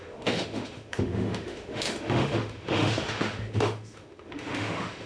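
Utility knife slicing through the packing tape on a cardboard box in a series of scraping strokes, then the cardboard flaps being pulled open and rustling, with a sharp knock about three and a half seconds in.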